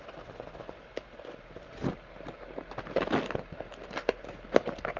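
Box cutter slicing through packing tape on a cardboard shipping box: scattered sharp clicks and scraping, with a longer rasping stretch about three seconds in.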